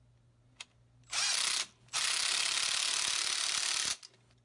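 Ratchet wrench spun rapidly, running in a bolt on a blower motor's mounting band: a short burst of fast clicking, then a longer run of about two seconds, and a brief one near the end.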